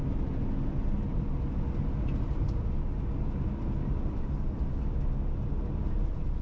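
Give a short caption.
Steady road and engine noise heard inside a moving car's cabin while driving along at road speed: an even, low-pitched noise of tyres on asphalt and the engine.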